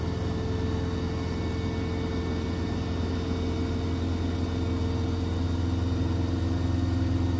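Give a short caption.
Beko front-loading washing machine running with water in its turning drum.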